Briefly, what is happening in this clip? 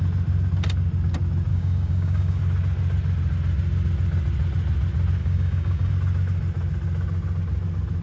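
1972 Ferrari 365 GTC/4's Colombo V12, fed by Weber carburettors, idling steadily with a deep, even hum.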